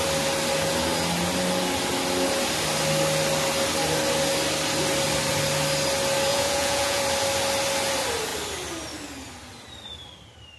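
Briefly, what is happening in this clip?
Prolux X8 Elite corded backpack vacuum running steadily with a high motor whine.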